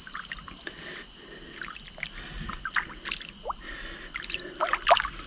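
Steady high-pitched chorus of night insects, with small splashes and trickles of shallow water around a hooked young caiman, a few louder splashes near the end.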